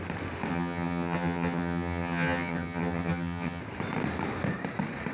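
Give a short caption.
Fireworks display: aerial shells bursting in an irregular run of sharp bangs and crackles.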